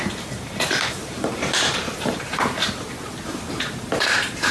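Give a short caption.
Large brown paper bag crackling and rustling in several short, sharp bursts as a cat and a small dog shift about inside it.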